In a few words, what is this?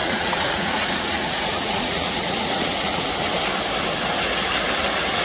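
fountain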